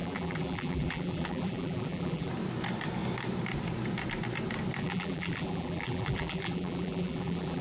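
Optical mouse scroll wheel ticking through its notches as a cotton swab rubs and turns it: a few scattered clicks at first, then a quick run of clicks from about three seconds in, over a low steady hum.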